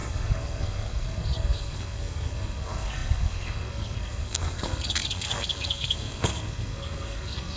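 Birds chirping and calling, with a quick run of high repeated notes about five seconds in, over a steady low rumble. Two sharp knocks stand out, one about four and a half seconds in and one about six and a half seconds in.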